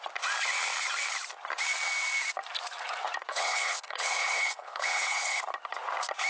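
Power drill boring out the rivets of a die-cast metal housing, run in repeated bursts of about a second with short pauses between them, its motor whining at a steady high pitch.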